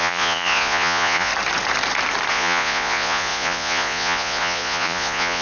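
Audience applauding, dense hand-clapping that slowly dies down, with a brief falling tone about half a second in.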